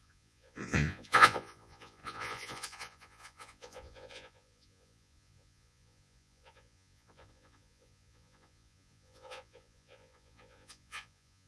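Handling noises of a plastic toy car body, a small servo and a hot glue gun as the servo is glued in place. Two sharp knocks come about half a second in, then some rustling, then a few faint clicks near the end.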